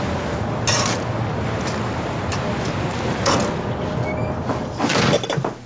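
Steady hiss and sizzle of oiled ciabatta toasting on a smoking-hot grill, with a few faint ticks. About five seconds in comes one brief, loud knock or slide.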